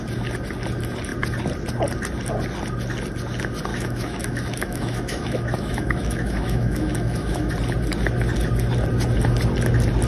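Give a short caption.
Small dog licking and lapping ice cream out of a small cup, a continuous run of soft wet licking clicks and smacks, over a steady low hum.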